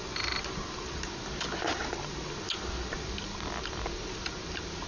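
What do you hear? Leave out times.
Wet lip smacks and mouth clicks of people eating soft ripe fruit: a handful of sharp smacks spaced out over a faint steady hiss.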